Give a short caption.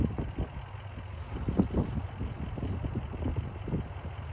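Diesel freight locomotive running.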